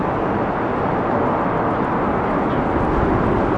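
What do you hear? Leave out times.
Jet engines of a twin-engine airliner landing and rolling out on the runway, a steady rushing noise at an even level throughout.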